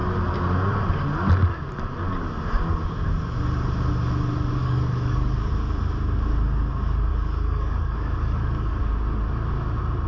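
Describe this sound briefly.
Jet ski engine running at speed with water rushing and spraying off the hull. Its pitch swings up and down as the craft rides over boat wakes.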